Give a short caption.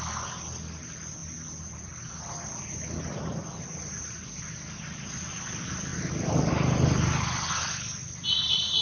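Outdoor ambience: a steady high drone of insects.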